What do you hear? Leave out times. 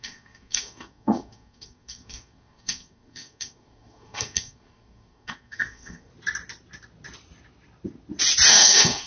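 Hand tools and fittings being handled at the base of a refrigerator.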